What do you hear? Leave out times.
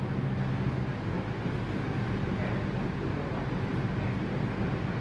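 Cab interior of a Yellow Line monorail train running at low speed: a steady low hum over an even rushing noise.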